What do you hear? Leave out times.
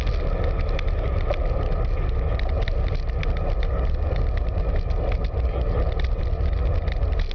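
Wind buffeting the microphone of a camera on a moving bicycle: a steady low rumble, mixed with tyre and road noise.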